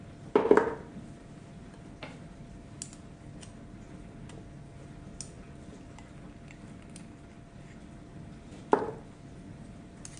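Metal spoon knocking and scraping against a mixing bowl as honey and oil are spooned in: one short clatter about a second in and another near the end, with a few faint ticks between.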